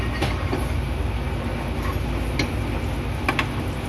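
Wooden spatula stirring melting butter in a nonstick frying pan, knocking against the pan in a few sharp clicks over a steady low hum.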